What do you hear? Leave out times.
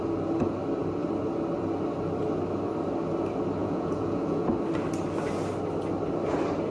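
Steady low hum of a room or appliance, with a few light clicks of a spoon against a bowl while eating.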